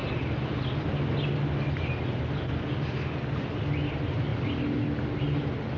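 Outdoor ambience: scattered short bird chirps over a steady low hum and hiss.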